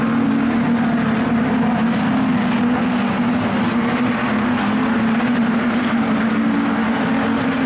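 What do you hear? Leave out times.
Dirt-track race car engine running hard at speed.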